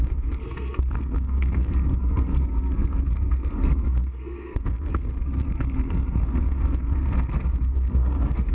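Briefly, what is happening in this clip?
Wind buffeting a bike-mounted action camera's microphone as a steady low rumble, mixed with mountain-bike tyres rolling over hard-packed dirt and the bike rattling on a fast descent.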